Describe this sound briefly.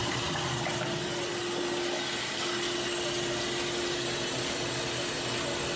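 Kitchen faucet running in a steady stream into a stainless steel sink while hands are washed under it.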